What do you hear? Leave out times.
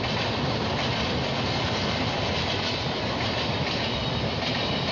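A WAP-7 electric locomotive and its train of air-conditioned passenger coaches running past close by, with a loud, steady rush of wheels on rail and a continuous clatter as the wheels cross rail joints.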